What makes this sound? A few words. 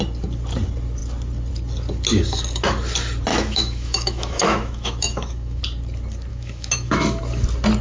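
tableware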